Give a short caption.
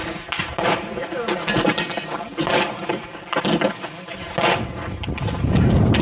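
Athletes breathing hard from fatigue, with faint voices in the background and scattered irregular knocks and clanks.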